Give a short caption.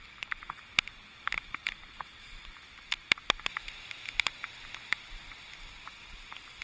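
Handling noise from a camera held or worn close to the body: irregular sharp clicks and knocks over a steady rustling hiss.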